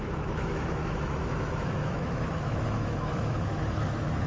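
Diesel engine of a McCormick farm tractor running steadily under load as it pulls a tillage implement through a ploughed field: an even low drone with a steady hiss over it.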